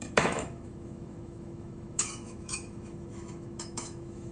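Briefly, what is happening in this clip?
Cake server and knife clinking and scraping against a metal baking pan and a plate as slices of cake are cut and lifted out: scattered short clicks and knocks.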